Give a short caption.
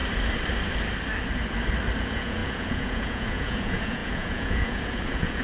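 City street traffic noise, a steady rumble of cars.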